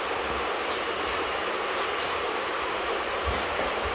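Steady background noise, even and without words, with a couple of soft low thumps near the end as a toddler moves about handling a sofa cushion.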